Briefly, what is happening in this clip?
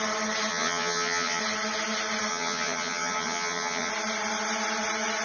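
Foldable brushless-motor quadcopter drone in flight, its four propellers giving a steady buzzing hum with a clear pitch.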